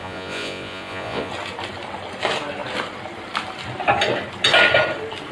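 A few short knocks and clinks of a bowl and spoon against an aluminium cooking pot, the loudest just before four and a half seconds in, over the faint bubbling of boiling stock.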